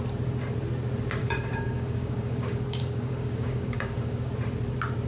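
A metal ladle clinking against a glass bowl and a stainless steel mixing bowl while scooping thick cream-of-mushroom sauce: about five separate clinks, some with a short ring, over a steady low hum.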